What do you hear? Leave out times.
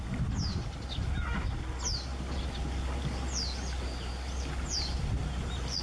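Japanese wagtail giving repeated alarm calls.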